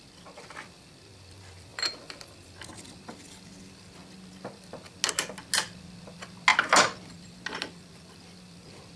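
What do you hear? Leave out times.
Adjustable wrench clinking against the nut and change gears as the nut on the 80-tooth idler gear stud of a South Bend 9-inch lathe is fitted and tightened, the gears held with a wooden stick. Scattered sharp metallic clicks.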